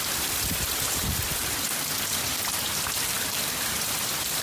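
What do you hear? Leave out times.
Steady rain falling and pattering on a surface, an even hiss with scattered drop hits.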